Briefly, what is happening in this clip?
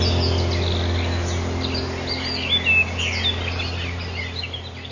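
Many birds chirping over a low steady hum, the whole sound fading out slowly to silence.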